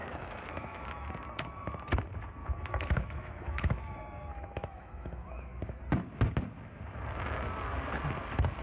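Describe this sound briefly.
Aerial fireworks shells bursting in a display.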